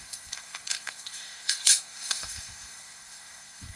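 Small plastic clicks and taps from Blu-ray discs being handled in a clear plastic multi-disc case, with one sharp, loud click about two seconds in as a disc snaps onto its hub. A few dull knocks from the case are handled near the start and near the end.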